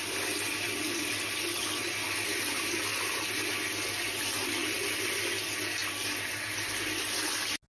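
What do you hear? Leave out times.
Shower-head spray hissing steadily onto a wet cat and the shower floor.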